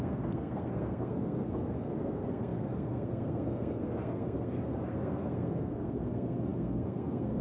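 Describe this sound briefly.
Wind buffeting the microphone on a boat that is underway, with the boat's motor running as a low, steady hum underneath.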